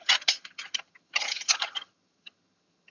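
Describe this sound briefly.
Hands handling a toy train's box and packaging: irregular bursts of clicks and rustling.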